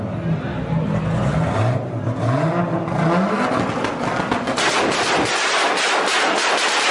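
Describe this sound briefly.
Car engine revved repeatedly, its pitch climbing and falling with each blip, with exhaust pops and bangs crackling through it, echoing in a garage.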